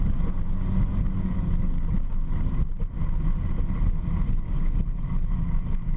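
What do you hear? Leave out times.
Quad ATV engine running under way on a dirt trail, with a heavy low rumble. Its pitch rises and falls a few times as the throttle changes.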